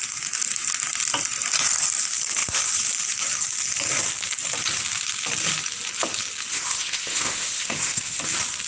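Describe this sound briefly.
Fried rice sizzling in a stainless-steel wok as a wooden spatula stirs and scrapes it.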